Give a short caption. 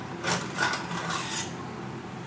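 A metal spoon scraping and clinking against the inside of a stainless-steel mixer-grinder jar of milkshake.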